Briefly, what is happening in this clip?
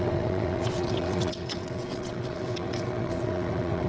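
CNC-converted Grizzly G0602 bench lathe running with a steady two-note hum and scattered clicks.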